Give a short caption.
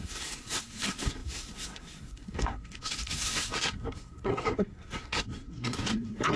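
Glass jars, bottles and cans being set down and shifted on a plastic lazy susan shelf: many irregular knocks and clicks with short stretches of scraping between them.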